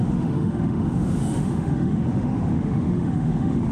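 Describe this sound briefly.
Steady cabin drone of a jet airliner in cruise flight, engine and airflow noise heard through the cabin.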